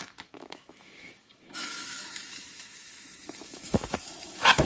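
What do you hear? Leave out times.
Plastic wrapper of an instant ramen packet crinkling, rustling and tearing as it is handled and the dry noodle block is pulled out.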